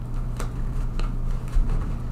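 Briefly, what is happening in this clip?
Tarot cards being handled and shuffled by hand: irregular soft taps, knocks and short rustles of the cards, over a faint steady low hum.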